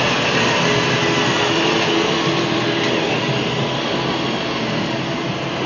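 iRobot Roomba robot vacuum running with a steady whir.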